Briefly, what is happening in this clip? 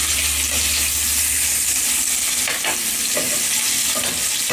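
Chicken pieces and diced onions sizzling in hot oil in a skillet, with sharp clicks of a metal fork knocking against the pan as the pieces are turned to brown lightly.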